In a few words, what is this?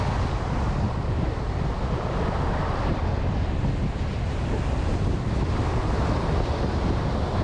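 wind and surf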